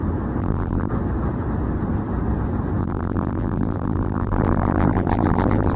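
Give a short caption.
A stylus nib scratching and tapping on a tablet's glass screen as lines are drawn.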